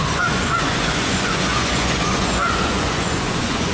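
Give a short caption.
Water birds calling on a pond.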